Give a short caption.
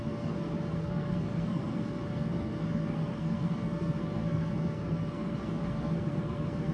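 Steady machine hum with one constant mid-pitched tone over a low drone, unchanging throughout.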